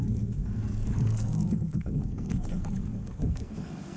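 Outdoor ambience on a kayak: wind rumbling on the action camera's microphone and water lapping against the hull, with a few small knocks. The rumble thins out and drops in level near the end.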